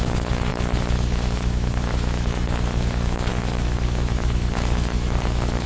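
Steady electrical hum with dense crackling static throughout: an audio dropout on the old tape recording, in place of the arena sound.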